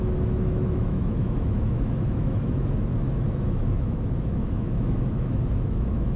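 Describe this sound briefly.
Inside an Audi hatchback cruising on a motorway: steady engine drone and road and tyre rumble.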